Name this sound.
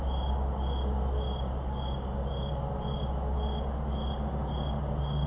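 cricket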